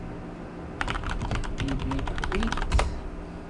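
Computer keyboard keys being typed in a quick run of keystrokes, starting about half a second in and stopping about two and a half seconds in, the last key press the loudest.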